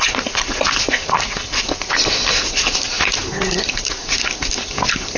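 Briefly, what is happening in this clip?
Close-miked eating sounds: a metal spoon scraping soft cream from a broken cake shell, and wet lip and tongue smacks as the cream is eaten off the spoon.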